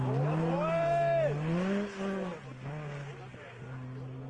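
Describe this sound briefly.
Rally cars driven hard on loose-surface stages, engines revving high and dropping back with gear changes and lifts.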